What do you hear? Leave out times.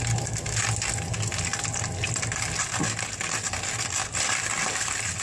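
Flaked canned tuna sizzling and crackling as it fries in olive oil in a nonstick pan, with a spatula scraping and stirring it through the oil, drying the flakes out to crisp them.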